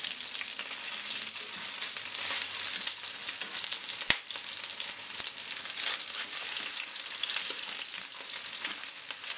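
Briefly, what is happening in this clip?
Marinated chicken pieces coated in potato starch sizzling in oil in a nonstick frying pan, turned now and then with wooden cooking chopsticks.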